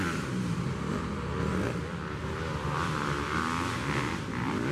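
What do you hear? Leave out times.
Dirt bike engines revving hard and unevenly under load on a steep hill climb, the pitch rising and falling again and again.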